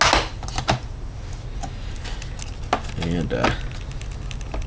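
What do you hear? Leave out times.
Plastic retaining clips of an Asus Q501LA laptop's bottom case popping loose one by one as it is pried off: several sharp snaps.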